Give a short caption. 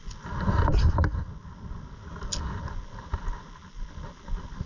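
Small waves lapping irregularly against the lake shore.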